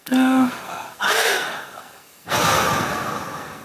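A woman's short voiced hum, then two breathy exhales, the second longer and fading out, close to a headset microphone.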